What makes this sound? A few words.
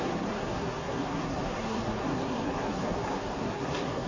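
background noise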